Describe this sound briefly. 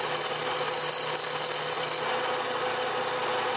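Vertical milling machine running with an end mill cutting a 45-degree chamfer on the corner of a small brass cylinder block: a steady whine over the cutting noise.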